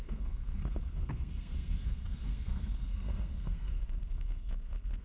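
Steady low rumble of a small electric ride-on racing car rolling over asphalt, heard from a camera mounted on the car, with wind on the microphone and scattered small knocks and rattles.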